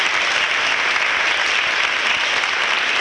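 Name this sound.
audience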